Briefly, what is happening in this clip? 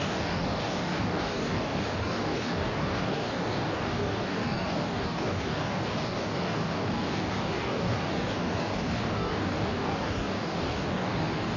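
Loud, steady noise of industrial machinery running, with a low hum underneath.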